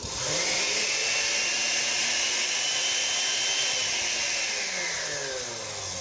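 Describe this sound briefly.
An Oster blender's motor, with no jar fitted, runs unloaded after a few faint clicks.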